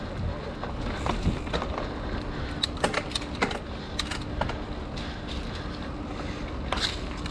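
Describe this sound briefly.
Mountain bike riding a dirt trail: tyre and wind noise on the microphone, with frequent sharp clicks and rattles from the bike jolting over rough ground.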